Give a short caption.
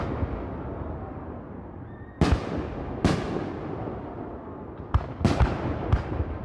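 Fireworks going off: a long run of sharp bangs at irregular intervals, often several in quick succession, each trailing off in an echo.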